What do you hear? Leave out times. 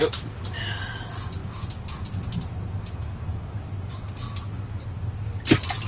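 Water splashing and dripping at an open hole in the ice, with several sharp knocks and clicks of handling.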